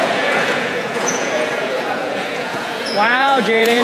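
Murmur of voices in a gym, then about three seconds in a loud shout from one person in two parts, the first rising and falling in pitch, the second held level.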